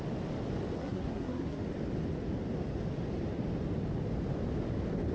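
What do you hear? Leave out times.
Steady low rushing noise, rising and falling a little in loudness now and then.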